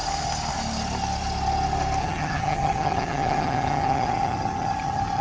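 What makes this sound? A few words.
car engine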